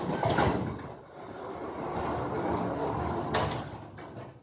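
Side curtain of a curtainsider trailer being slid open along its rail, the runners rattling along the track, with a sharp knock about three and a half seconds in; it stops just before the end.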